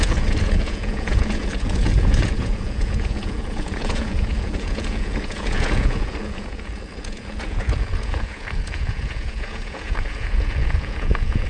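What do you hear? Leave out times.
Mountain bike riding a rocky dirt trail: heavy wind rumble on the camera microphone, with scattered clicks and clatter from the bike and tyres over rock.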